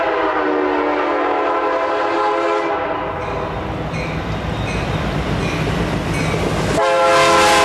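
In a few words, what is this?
train horn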